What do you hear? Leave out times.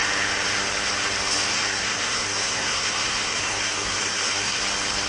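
Heavy rain pouring down in a steady, dense hiss, with a low steady hum underneath.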